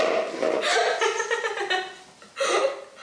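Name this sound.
laughter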